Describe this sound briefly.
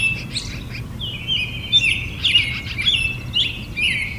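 Magpie calling.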